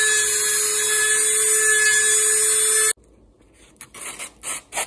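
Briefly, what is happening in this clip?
Handheld rotary tool with a small burr grinding into a cane ney tube.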